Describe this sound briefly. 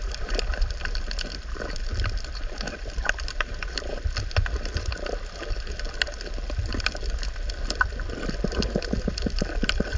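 Underwater ambience over a coral reef: a steady low rumble of moving water with gurgling, speckled with many faint scattered clicks and crackles.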